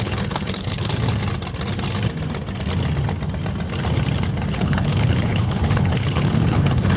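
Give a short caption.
Hot rod engines rumbling as cars drive slowly past one after another.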